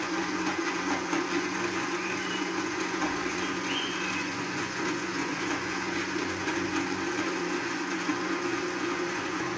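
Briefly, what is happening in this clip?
Westpoint juicer-blender blending a milk, almond, apple and date mixture: a click of the switch.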